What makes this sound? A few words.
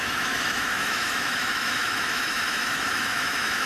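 gas torch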